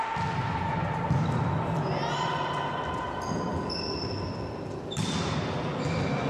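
Indoor volleyball rally in a large gym: the ball being served and struck, with smacks and thuds, while spectators chant and players call out. A loud smack comes about five seconds in.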